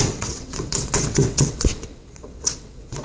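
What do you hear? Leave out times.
Slime being stretched and squished by hand, giving irregular sticky crackles and small pops.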